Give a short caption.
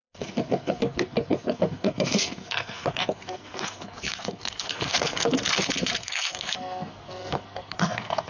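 Clear plastic bag crinkling and rustling as a capsule-toy figure is unpacked from its green plastic capsule, with clicks of the capsule plastic in dense, irregular bursts.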